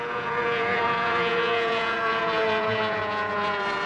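Evinrude V4 racing outboard engine running at high revs, its pitch falling slowly and steadily.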